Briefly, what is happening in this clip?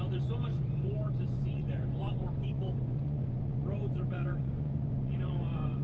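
Steady low drone of a semi truck's diesel engine and road noise heard inside the cab at highway cruising speed.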